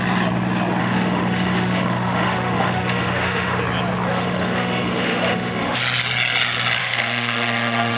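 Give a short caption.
Piston-engined propeller fighter plane flying by at full power: a loud, steady engine-and-propeller drone with a strong low hum.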